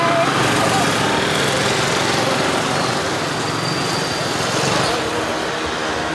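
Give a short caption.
Street traffic of motor scooters running, a steady mix of small-engine noise.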